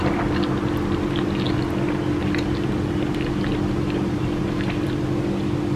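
A person chewing a mouthful of pasta: scattered faint mouth clicks over a steady low hum.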